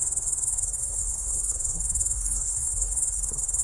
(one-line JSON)
{"title": "Kelmė, Lithuania, night at cemetery", "date": "2019-07-23 23:40:00", "description": "standing at cemetery and listening to night's soundscape", "latitude": "55.64", "longitude": "22.93", "altitude": "121", "timezone": "Europe/Vilnius"}